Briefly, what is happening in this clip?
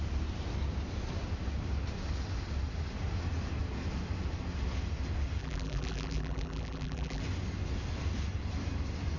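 Boxcars of a Union Pacific manifest freight train rolling steadily past, their steel wheels rumbling and clattering on the rails.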